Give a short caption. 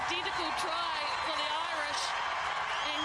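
Stadium crowd cheering and shouting without a break for a try just scored, with scattered claps and many overlapping voices.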